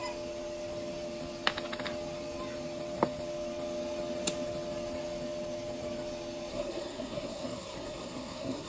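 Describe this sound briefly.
Steady electrical hum with a whirring noise underneath, from running workbench equipment.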